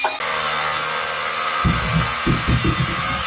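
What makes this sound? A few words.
power tool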